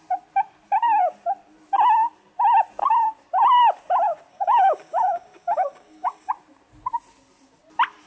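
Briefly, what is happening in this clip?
Guinea pig whining.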